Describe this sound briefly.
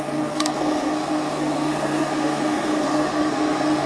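Timberpro TF840B forwarder's diesel engine running steadily under load as its crane and grapple work.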